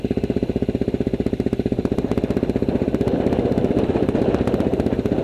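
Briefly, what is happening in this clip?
KTM EXC 250 two-stroke enduro motorcycle engine running on the move, revving hard and easing off with the throttle.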